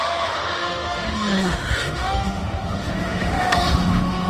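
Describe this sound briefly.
Volkswagen Polo GTI R5 rally car's turbocharged four-cylinder engine approaching and growing steadily louder.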